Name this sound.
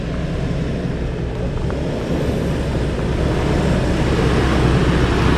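4x4 vehicle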